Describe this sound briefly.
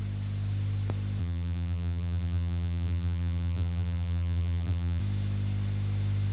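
Steady low electrical mains hum from the sound system or tape recording, with a couple of faint clicks.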